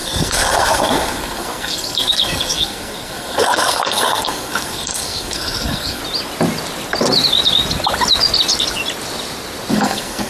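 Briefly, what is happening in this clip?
Wooden paddle strokes in the water from a small boat.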